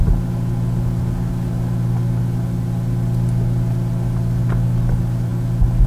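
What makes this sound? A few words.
computer mouse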